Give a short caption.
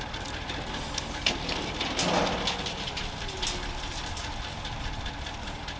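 A 1986 Ford F-800 dump truck's engine running steadily while it drives the hydraulic hoist, the dump bed raising.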